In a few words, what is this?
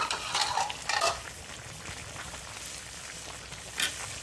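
simmering pot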